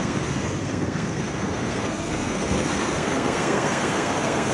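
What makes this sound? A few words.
wind noise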